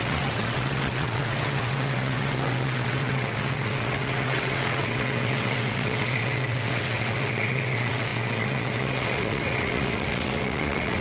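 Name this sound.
ship engine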